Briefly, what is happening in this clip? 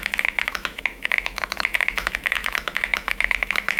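Fast, continuous typing on a mechanical keyboard with Gateron Oil King linear switches, a thocky switch, in a Meletrix Zoom 75 with an aluminium case, polycarbonate plate and gasket mount, fitted with XDA-profile PBT keycaps. The keystrokes come in dense runs with a few brief pauses.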